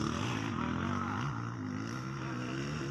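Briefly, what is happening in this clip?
Motocross bike engines racing: several off-road motorcycle engines revving up and falling back over and over as the riders work the throttle through the course.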